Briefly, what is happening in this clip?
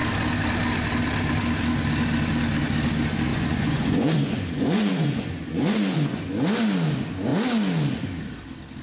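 Honda CBR1000RR Fireblade's 998 cc inline-four engine idling steadily.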